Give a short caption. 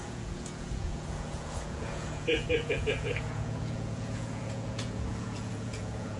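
Indistinct voices in several short stretches over a steady low hum.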